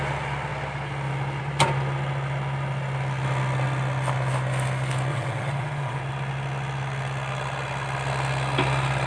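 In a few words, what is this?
excavator engine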